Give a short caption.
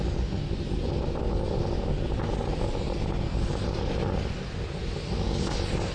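SpaceX Starship prototype's Raptor rocket engines firing during ascent, heard from the ground as a steady rumble with crackle, now on two engines after a planned shutdown of the third.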